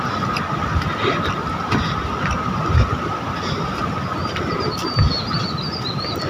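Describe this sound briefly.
Footsteps on a dirt trail: scattered light ticks and a few soft thumps.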